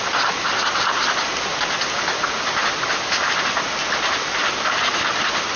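Felt-tip pen scratching on paper as words are written: faint, short, irregular strokes.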